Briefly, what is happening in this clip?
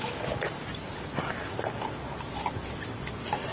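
Rottweiler gnawing a raw pork bone: irregular sharp cracks and crunches of teeth on bone.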